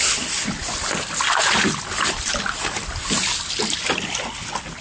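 Small waves lapping and sloshing irregularly against shoreline rocks in shallow water, with a slightly louder wash about a second in.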